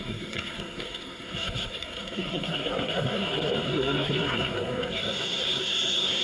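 A scuba diver's breathing heard underwater: a bubbling rumble on the exhale, then a steady hiss from the regulator on the inhale about five seconds in that stops near the end, over scattered faint clicks.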